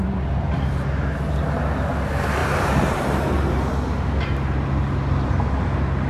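Wind noise on the microphone over a steady low engine hum, the noise swelling briefly about two seconds in.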